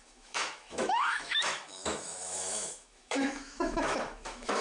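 A toddler's wordless vocal sounds: sudden squeals and babbling calls, one rising in pitch about a second in, with laughter.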